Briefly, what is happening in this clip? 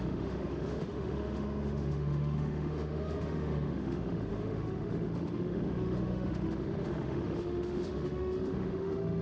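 Bus diesel engine under way, heard from inside the passenger saloon over road and body noise.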